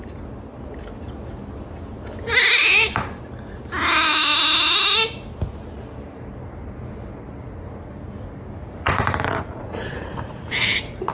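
A drowsy, nearly asleep pet otter gives a short breathy burst about two and a half seconds in. It follows with one long squeaky call of about a second and a half whose pitch wavers. Near the end comes a quick run of clicks and a few short squeaks.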